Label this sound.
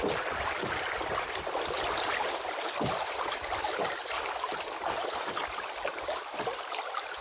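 creek water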